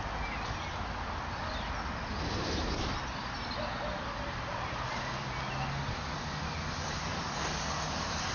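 Steady low rumble of road traffic and engines. One sharp knock about three seconds in.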